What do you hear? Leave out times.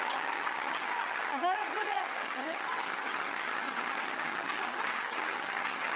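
Concert audience applauding steadily, with a few voices shouting out over the clapping.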